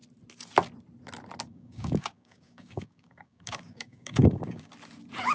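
Packing handling noises: a clear plastic toothbrush sleeve crinkling and small toiletry items clicking and knocking as they go into a suitcase's fabric pocket, in a run of short rustles and taps.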